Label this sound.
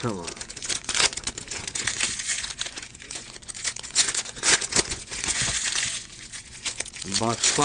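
card pack wrapper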